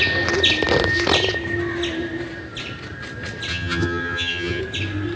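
Birds chirping in a steady repeated pattern, short high chirps about two to three times a second, with a lower cooing note underneath. Two sharp clicks come about half a second in.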